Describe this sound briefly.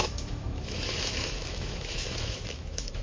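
Airsoft rifle firing.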